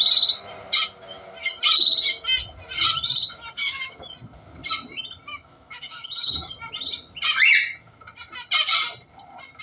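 Cockatiel chick's rapid, raspy begging chirps in short bursts as an adult cockatiel feeds it beak to beak, the loudest burst near the end.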